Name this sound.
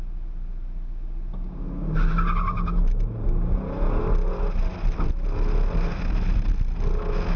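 car engine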